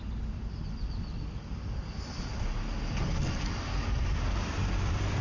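A motor vehicle's engine rumble with tyre hiss, growing steadily louder over the last few seconds as it approaches.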